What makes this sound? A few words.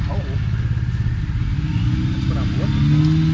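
jeep engine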